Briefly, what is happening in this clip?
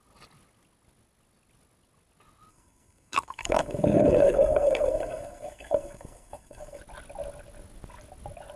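Water splashing and sloshing right against an action camera as it is dipped in and out of the water, heard dull and close through the camera housing. The splashing comes in two bouts.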